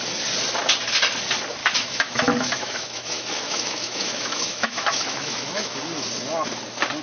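Gravel being spread and smoothed by hand over the heating cables of a seedling heat table: stones scraping and rattling, with many sharp clicks as pebbles knock together.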